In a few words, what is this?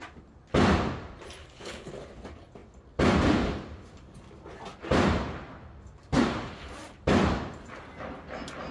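rifle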